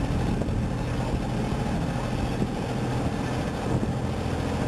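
Small passenger ferry's engine running steadily under way, a constant low hum with an even hiss over it.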